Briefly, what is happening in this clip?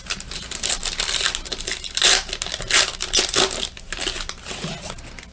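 Foil wrapper of a Panini Mosaic basketball card pack being torn open and crinkled by gloved hands.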